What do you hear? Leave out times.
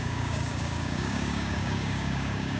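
Cars and motorbikes idling and moving slowly on a wet street, a steady low engine hum.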